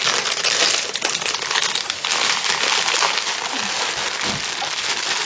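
Plastic bag of shredded coconut crinkling as it is opened and its contents are poured into a mixing bowl.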